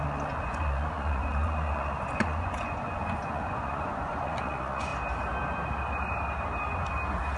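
Steady outdoor background noise: a low rumble and hiss with a faint, thin, high steady tone, and one short click about two and a half seconds in.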